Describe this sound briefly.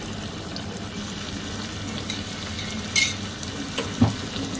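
Chillies and spring onion sizzling in a wok just after the seasoning goes in, with a few sharp knocks of the spatula against the pan.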